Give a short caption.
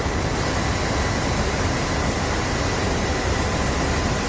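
Steady, loud engine-room machinery noise of a ship under way: a constant low rumble with a faint steady whine.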